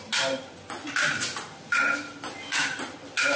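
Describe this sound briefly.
Table tennis rally.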